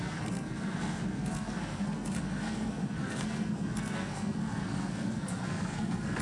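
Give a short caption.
Outdoor ambience of a marching procession recorded on a handheld camera: a steady low rumble with faint, scattered high ticks.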